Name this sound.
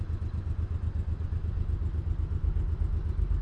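motorcycle engine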